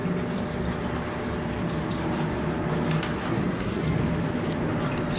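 Steady low hum of room noise with a few faint light clicks and ticks, one sharper click about halfway through and a quick flurry of fine ticks near the end.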